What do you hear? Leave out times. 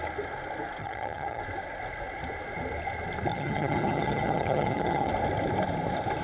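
Scuba regulator breathing heard underwater.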